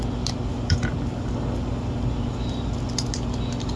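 Scattered small clicks and taps of doll parts and a parts bag being handled, over a faint steady hum.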